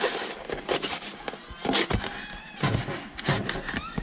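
Hands prying at the foam hatch on a Volantex Ranger 2000 glider's fuselage: irregular clicks and knocks of the parts being worked, with a few short squeaks of foam rubbing on foam.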